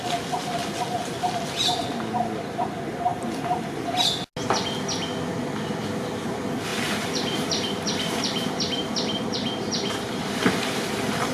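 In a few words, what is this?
bird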